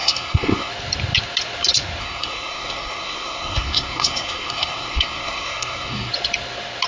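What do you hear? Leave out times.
Computer keyboard keys clicking in irregular, scattered bursts as commands are typed.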